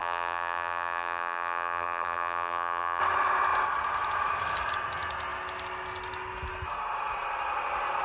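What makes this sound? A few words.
model train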